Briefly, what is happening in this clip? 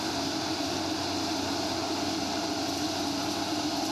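Yanmar YH850 combine harvester's diesel engine and threshing machinery running steadily while it harvests rice.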